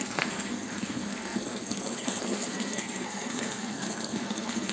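A thin jet of water from a mini electric water pump's raised outlet pipe falling about two metres and splashing steadily into a pond.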